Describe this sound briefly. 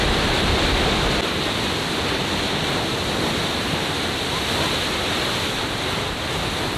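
Steady wash of ocean surf breaking, with wind buffeting the microphone.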